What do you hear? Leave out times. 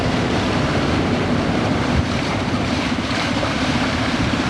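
Wind buffeting the microphone over choppy harbour water.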